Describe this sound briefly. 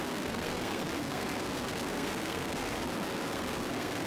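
Motorcycle cruising at highway speed: a loud, steady rush of engine, road and wind noise on the microphone.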